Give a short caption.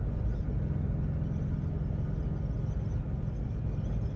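Steady low rumble of a car in motion, road and engine noise heard from inside the cabin.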